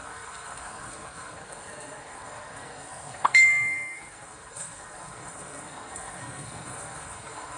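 Rain and hail falling steadily on wet concrete, a constant hiss. About three seconds in, a single loud metallic ding rings out and fades within a second.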